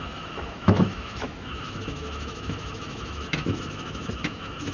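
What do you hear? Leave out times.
A stiff brush scrubbing a greasy gear and bearing housing from an old circular saw.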